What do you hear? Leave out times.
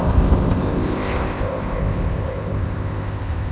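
Road traffic.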